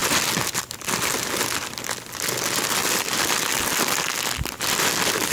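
Plastic packaging crinkling as it is handled: a shirt's clear sealed poly bag and a plastic mailer bag being moved about in the hands. It is a steady crinkle with a few sharper crackles.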